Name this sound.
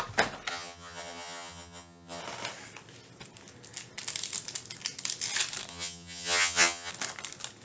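foil wrapper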